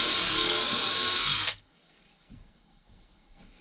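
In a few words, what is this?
cordless drill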